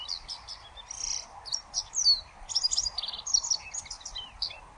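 Japanese wagtail singing: a quick, varied run of high chirps and short whistled notes with brief pauses, and one buzzy note about a second in.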